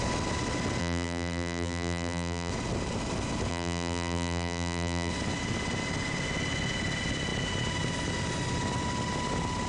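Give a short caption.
UH-60 Black Hawk helicopter in flight, heard from inside the cabin: a steady engine and rotor noise with a constant high whine over it.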